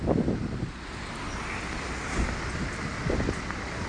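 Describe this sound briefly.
Strong wind buffeting the microphone.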